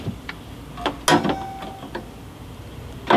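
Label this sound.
metal file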